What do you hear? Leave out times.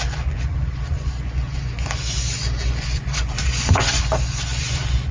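Pages of a hardcover photobook being turned and smoothed by cotton-gloved hands: intermittent soft paper rustling and sliding.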